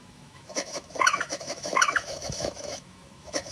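A cat game on a tablet giving short squeaky bursts, with a cat's paws tapping and swiping on the touchscreen. The taps come in quick clusters, with squeaks about a second and two seconds in and again at the very end.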